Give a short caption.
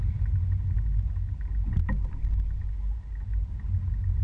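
Small boat under way: its engine runs with a steady low rumble, mixed with wind and water noise.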